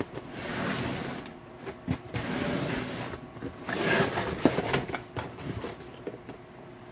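Wooden crate being turned and slid around on a shelf by hand, in several stretches of scraping and rubbing with a few light knocks.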